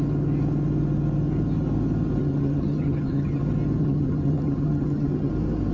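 Lockheed L-1049 Super Constellation in flight, heard from inside the cabin: the steady drone of its Wright R-3350 eighteen-cylinder radial engines and propellers. It is a low, even hum with no change in pitch or level.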